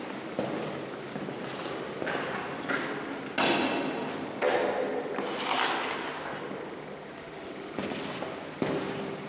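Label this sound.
footsteps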